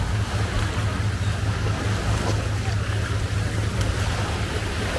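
Steady low hum of idling speedboat outboard engines, over a wash of waves and wind.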